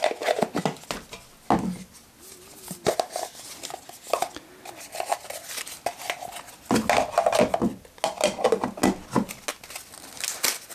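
Plastic insulated camp cups and their lids clacking and knocking as they are lifted out of a nested stainless steel cookset, fitted together and set down on a wooden board. There are clusters of sharp clicks, with a rustle near the end.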